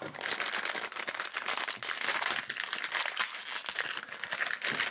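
Small plastic blind-bag wrapper being crinkled and torn open by hand, a dense crackling.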